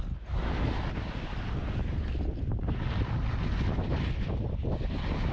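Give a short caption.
Wind rushing over a skier's camera microphone during a fast descent, mixed with the hiss of skis cutting through loose snow.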